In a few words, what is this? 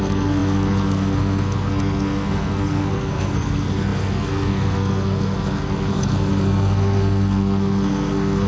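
lawn mower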